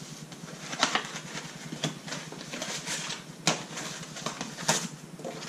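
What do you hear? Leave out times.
Unboxing handling noise: a cardboard box and packaging being rummaged through, with rustling and scraping and a scatter of sharp knocks and taps.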